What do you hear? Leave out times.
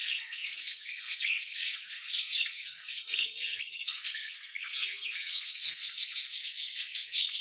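Many budgerigars chirping and singing at once in a dense, unbroken chorus.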